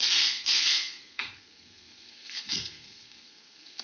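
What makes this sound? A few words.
hammer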